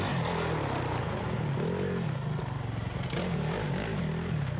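Off-road dirt bike engine running, its revs rising and falling over and over as the rider works the throttle.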